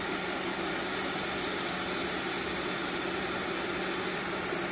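A heavy engine running steadily at a constant pitch, with an even rushing noise over it.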